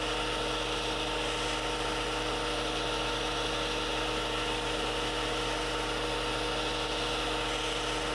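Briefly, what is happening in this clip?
Hot air rework station blowing onto the NAND chip of an SSD circuit board to melt its solder: a steady hiss of air over a constant hum and whine from the station's fan.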